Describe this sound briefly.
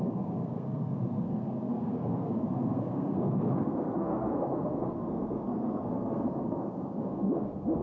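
Offshore tin-mining dredge's steel drill or cutter working through seabed sediment: a steady, muffled, low rumbling churn.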